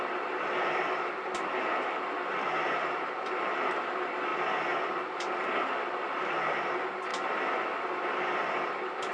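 Elliott metal shaper cutting a taper on a steel bar, running steadily, with a sharp click repeating about every two seconds as the ram cycles through its strokes.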